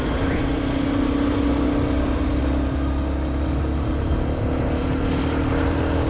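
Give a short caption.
Motorcycle engine running steadily while riding, its pitch shifting slightly as the speed changes, with wind rumbling over the microphone.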